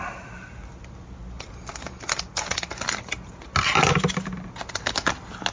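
Pokémon card booster pack wrapper being handled and torn open: small crinkles and clicks, with one louder short rip about three and a half seconds in.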